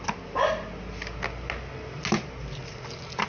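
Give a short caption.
Hi-Winch 9500 lb electric winch motor and gear train running the steel-cable drum with no load, switched by its wireless remote. There are three runs.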